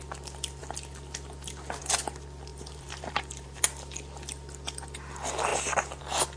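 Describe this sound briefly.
Close-miked biting and chewing of a goat leg's skin and meat: irregular short crunches and clicks, with a few louder bites.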